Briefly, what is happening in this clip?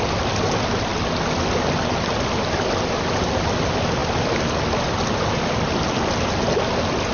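Small river flowing, water trickling over rocks in a steady, even rush.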